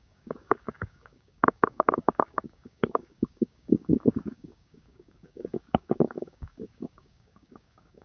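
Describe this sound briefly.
Bowel sounds from the large intestine.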